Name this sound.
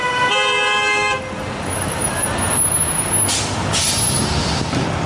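traffic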